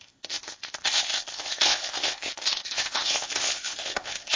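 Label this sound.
card pack wrapper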